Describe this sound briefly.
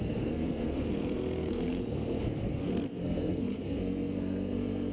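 Off-road race vehicle's engine running hard, heard from on board.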